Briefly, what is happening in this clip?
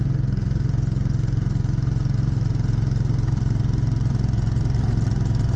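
Two-stage snowblower's engine running steadily under load while the auger and impeller throw snow out of the chute.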